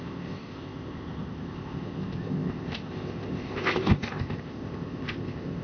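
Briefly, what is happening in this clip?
Ford Bronco's engine running at low trail speed, its pitch rising and falling as the throttle changes while crawling an off-road trail. A few sharp knocks come through.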